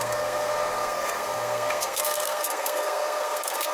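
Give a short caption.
Breaded asparagus spears deep-frying in a pan of oil, with a steady sizzle.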